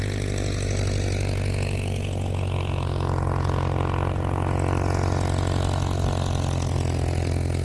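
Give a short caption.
Cessna 172's piston engine and propeller running steadily on the ground during a maintenance engine check, with an even, unchanging drone.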